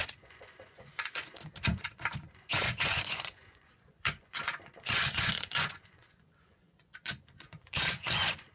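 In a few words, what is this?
impact driver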